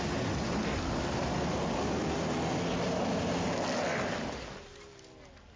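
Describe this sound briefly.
Jeep Wrangler JK pulling itself up a steep, leaf-strewn gully on its winch, the winch and engine working under load.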